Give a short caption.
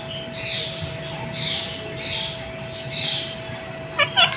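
Indian ringneck parrot calls.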